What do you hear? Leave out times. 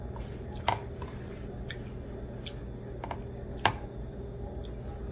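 Sparse sharp clicks and light taps from eating pineapple and handling the cut pieces on a wooden cutting board.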